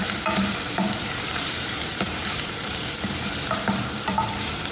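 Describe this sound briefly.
Sliced shallots, garlic and green chili sizzling in hot oil in a saucepan, being sautéed until fragrant, while a metal spoon stirs them with light scrapes and taps against the pan.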